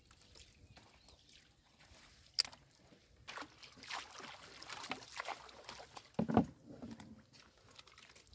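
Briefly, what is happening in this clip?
Hands splashing and rummaging in shallow marsh water among lotus leaves and weeds, with trickling drips and irregular small knocks.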